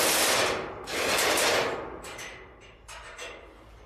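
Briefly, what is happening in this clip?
Hand ratchet being worked to raise a steel pallet-rack upright.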